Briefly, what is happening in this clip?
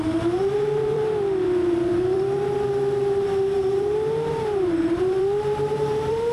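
FPV quadcopter's brushless motors and propellers whining, the pitch rising and falling constantly with the throttle.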